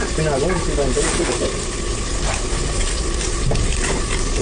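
Pork and potatoes sizzling in a lidded steel pan over a wood fire: a steady frying hiss with a few faint clicks.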